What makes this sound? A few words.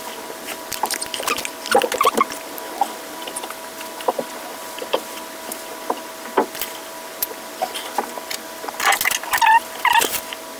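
handling noise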